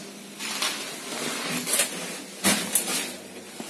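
Scattered short clicks and knocks in a quiet KMZ passenger lift cab, with the loudest click near the end.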